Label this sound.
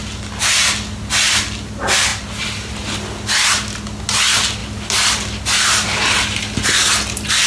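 spray bottle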